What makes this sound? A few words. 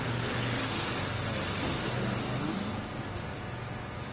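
traffic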